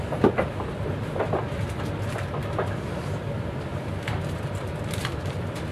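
Scattered rustles and light knocks of handling: a hand stirring the entries in a prize-draw box, then a boxed toy being passed over and held. A steady low room hum underneath.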